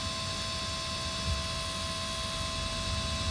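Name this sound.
photo printer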